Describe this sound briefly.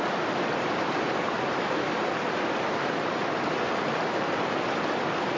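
Shallow river water rushing over rocks in small rapids: a steady, even rush.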